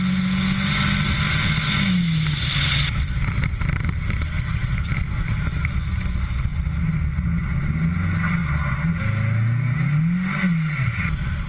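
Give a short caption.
Mitsubishi Lancer Ralliart engine under way, its pitch rising and falling several times as it revs up and shifts through gears, over a steady rush of tyre and wind noise.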